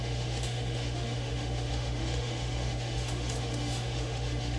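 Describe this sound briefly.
Kitchen chimney (range hood) exhaust fan running steadily, a loud low hum with rushing air noise, loud enough for it to be taken for a burst silencer. A few faint clicks over it.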